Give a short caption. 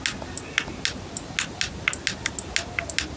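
Fingers pressing the controls of a small action camera.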